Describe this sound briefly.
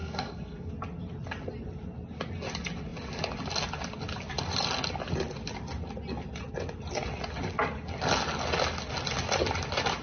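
Plastic snack bags crinkling and rustling as they are handled, with intermittent crunchy chewing of fried chicken-intestine snack and a couple of sharp clicks.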